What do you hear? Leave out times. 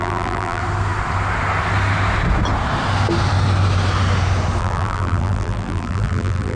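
Outdoor background noise: a steady rushing with a constant low hum, rising and falling gently in level.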